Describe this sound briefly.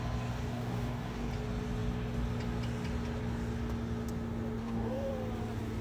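A steady engine hum at a moderate level, holding one low pitch.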